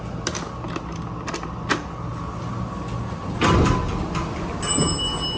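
Footsteps and clicks as someone walks into an elevator cab, with a loud thump about two-thirds of the way through, likely from the elevator's sliding door. Near the end a steady high-pitched tone starts suddenly over a low steady hum.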